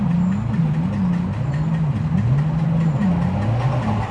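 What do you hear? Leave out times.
Miniature railway locomotive hauling a passenger train toward the listener.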